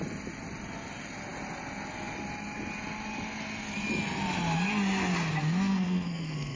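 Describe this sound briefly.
Rally cars passing at speed on a tarmac stage, engines revving hard.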